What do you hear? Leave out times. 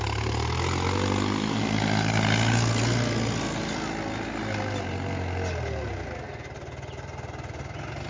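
Mahindra tractor's diesel engine working under load as it pulls a cultivator through the soil, its note rising and falling.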